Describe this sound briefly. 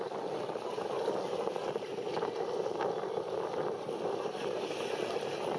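Steady wind buffeting the microphone over open sea water, with the wash of waves.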